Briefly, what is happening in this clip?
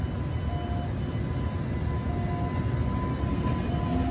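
JR Freight EH200 electric locomotive rolling slowly, a low rumble that grows louder as it nears.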